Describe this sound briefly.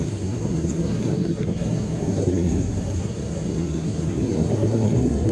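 An Airbus A321 twin-jet airliner climbing out overhead after takeoff: a steady low rumble of jet engines.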